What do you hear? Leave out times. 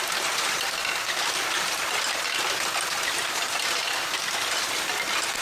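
Lego Great Ball Contraption modules running: small plastic balls clattering through Lego Technic lifts, conveyors and tracks amid the whir of the motor-driven mechanisms. The result is a dense, steady rattle of quick clicks.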